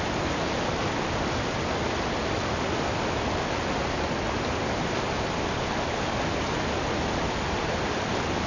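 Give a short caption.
Steady rush of a fast river running over a shallow pebble riffle.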